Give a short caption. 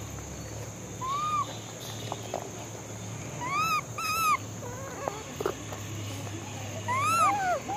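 Macaques giving short, arching coo calls, each rising and falling in pitch, repeated many times in an irregular series.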